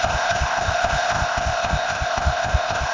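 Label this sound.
engine starter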